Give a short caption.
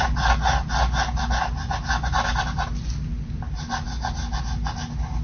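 Chalk pencil scratching on a chalkboard in quick, repeated strokes as lettering is traced and shaded. It pauses briefly a few times, over a low steady hum.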